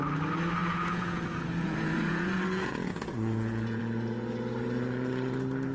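Tuned Seat Ibiza TDI PD turbodiesel accelerating hard from a drag launch. Its engine note climbs steadily, drops about three seconds in at a gear change, then climbs again.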